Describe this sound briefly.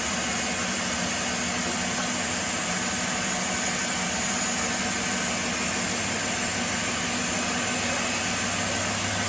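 Primus P6 commercial washing machine running its wash cycle: a steady motor hum with the noise of the drum and water.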